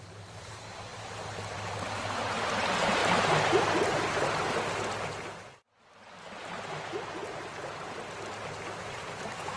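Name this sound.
water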